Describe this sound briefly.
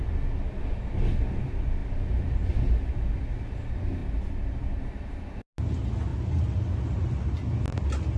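Running noise inside a Shatabdi Express coach at about 150 km/h: a steady, loud, deep rumble of wheels on rail.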